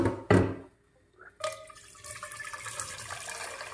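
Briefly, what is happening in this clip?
A few clanks of an aluminium saucepan being handled.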